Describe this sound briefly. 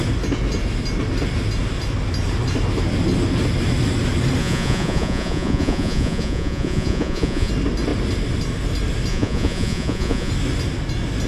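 Stainless-steel VIA Rail passenger cars rolling across a steel girder bridge: a steady noise of wheels on rails.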